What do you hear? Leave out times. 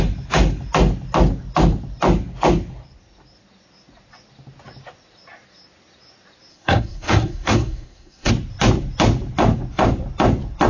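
Hammer driving nails into wooden planks and beams.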